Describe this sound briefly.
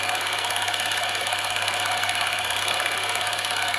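Steady mechanical whirring hum with constant hiss, like a small motor running evenly; it does not change at all.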